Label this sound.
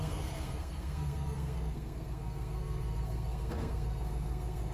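truck engine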